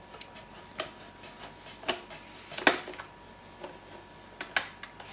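Screwdriver turning the captive screws of an iMac's memory access plate: a series of small, irregular clicks, the loudest about two and a half seconds in.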